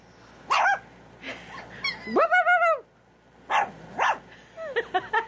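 Three-week-old St. Bernese puppy giving a string of short, high-pitched puppy barks and yips, with one longer drawn-out yelp about halfway through and a quick run of small yips near the end.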